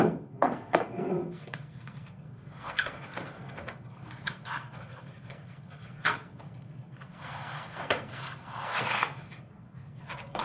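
Cardboard packing inserts being pulled, slid and folded away from a boxed speaker: irregular scraping and rustling with scattered light knocks.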